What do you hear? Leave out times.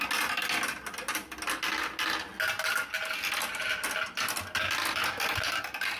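Glass marbles rolling and clattering through a plastic marble run: a steady rolling whirr as they spiral around plastic funnel bowls, broken by many quick clicks as they drop through tubes and knock against the track and each other.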